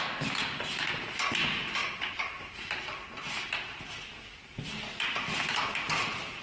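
A long metal rod rammed and scraped inside a Suzuki Intruder M800's muffler, gutting its internal baffles: irregular metallic knocks and clatters with scraping between them.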